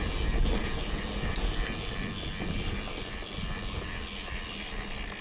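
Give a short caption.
Mountain bike riding a rough dirt trail. The rear hub's freewheel ratchet ticks as the bike coasts, and the bike rattles and rumbles over the bumps, the rumble swelling and easing as the ground changes.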